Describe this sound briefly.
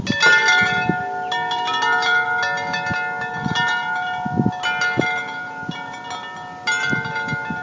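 Large 50-inch tubular wind chime ringing as its long tubes swing and strike, deep sustained tones overlapping and lingering between strikes.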